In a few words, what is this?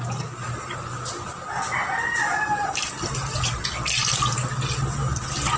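pouring water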